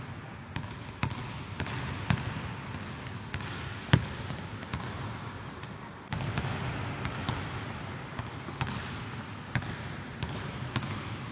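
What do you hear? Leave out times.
A basketball being dribbled on a hardwood court, a steady run of sharp bounces that echo in a large empty arena. There are a few short high squeaks from sneakers on the floor.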